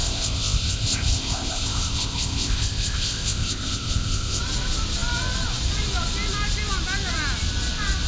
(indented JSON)
{
  "title": "常樂公園, Zhongli Dist., Taoyuan City - in the Park",
  "date": "2017-08-18 18:10:00",
  "description": "in the Park, traffic sound, Cicadas, Garbage clearance time, Binaural recordings, Sony PCM D100+ Soundman OKM II",
  "latitude": "24.98",
  "longitude": "121.25",
  "altitude": "121",
  "timezone": "Asia/Taipei"
}